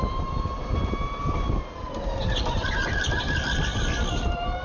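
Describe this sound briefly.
Go-kart motor whining as the kart drives laps, its pitch climbing and falling over and over with acceleration and braking.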